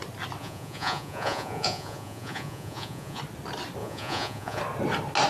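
Plastic spoon stirring dry flour in a plastic bowl: soft, irregular scrapes and light knocks against the bowl, with one louder stroke near the end.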